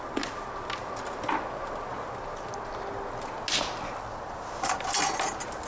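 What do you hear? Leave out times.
Meat being threaded onto metal skewers and handled on a wooden board.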